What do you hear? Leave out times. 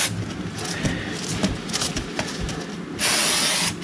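Aerosol chain lube spraying through a straw nozzle onto a motorcycle's O-ring drive chain in short hissing bursts.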